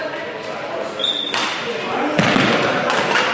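Badminton rally in a sports hall: a brief high squeak about a third of the way in, then sharp racket strikes on the shuttlecock, the loudest a quick pair a little past halfway and another shortly after, all echoing in the large hall.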